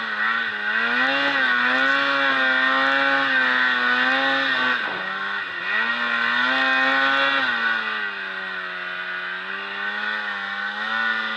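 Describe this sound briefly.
Snowmobile engine running hard close up, its pitch climbing and holding steady as the throttle opens.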